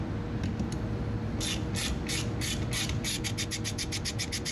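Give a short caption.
Ratcheting socket wrench on a long extension clicking in rapid runs as it turns out a 10mm door-panel bolt.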